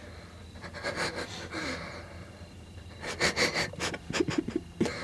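Close, hushed breathing and sniffing, with a cluster of small clicks and rustles about three seconds in.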